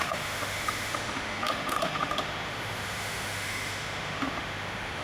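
Hand tools clicking and clinking against metal while the supercharger hold-down bolts are fitted and tightened on the engine: a few scattered sharp clicks, most of them about one and a half seconds in, over a faint steady hum.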